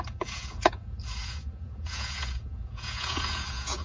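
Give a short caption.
Slushie being sucked up through a plastic straw: a run of short slurping draws.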